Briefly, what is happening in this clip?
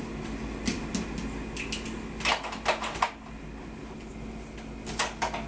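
Small plastic toy figures and vehicles clicking and clattering as they are handled and set down on a desk, in three short flurries of clicks over a low steady hum.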